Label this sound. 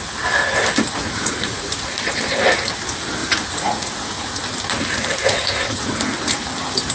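frying pan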